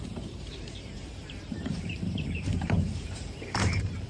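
Camping cot's frame and folding legs being handled and locked into place: shuffling and rattling of the frame, then three sharp clicks or knocks in the last second and a half.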